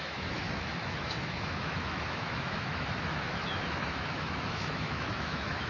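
Steady rushing wind noise on the microphone, with a few faint ticks about half a second and a second in.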